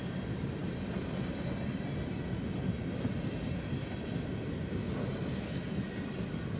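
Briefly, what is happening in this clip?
Empty coal train's cars rolling past at speed, a steady rumble with the wheels clacking continuously.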